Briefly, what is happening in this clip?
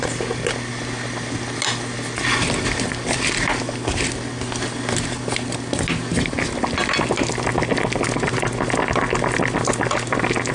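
Kitchen cooking sounds at a frying pan of chicken pieces.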